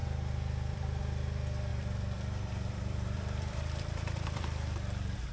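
Can-Am Outlander XMR ATV's V-twin engine running steadily while the machine is winched up out of a deep mud rut; its note drops about five seconds in.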